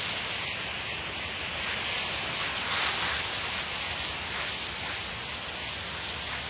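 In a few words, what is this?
rain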